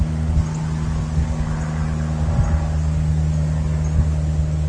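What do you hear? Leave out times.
A steady low hum.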